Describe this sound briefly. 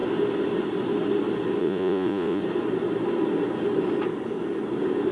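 Steady engine drone heard from inside an aircraft cockpit in flight, played through a computer speaker and re-recorded.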